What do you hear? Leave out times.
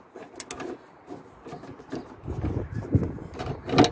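Irregular sharp clicks, knocks and rattles of a hand driver turning out the two 8 mm bolts that hold a lift gate lock solenoid, with the metal latch and solenoid being handled as they come free.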